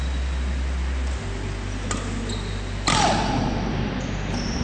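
Badminton rally: sharp racket hits on the shuttlecock, the loudest about two and a half seconds in, ringing on in the hall, and short high squeaks of shoes on the wooden court floor. A steady low hum runs underneath.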